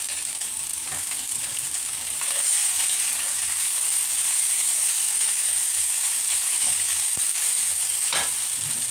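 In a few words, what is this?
frying rice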